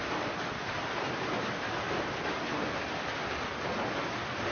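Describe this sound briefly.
Steady rain falling on a corrugated metal roof.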